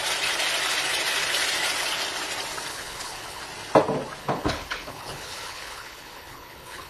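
Chicken pieces sizzling in a hot stainless steel wok. About halfway through, a cup of water is poured in with a loud splash, and the sizzle dies down to a faint bubbling.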